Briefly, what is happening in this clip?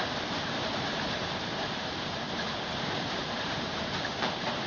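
Heavy rain and hail coming down hard: a loud, steady, dense hiss of downpour, with a few sharper ticks now and then.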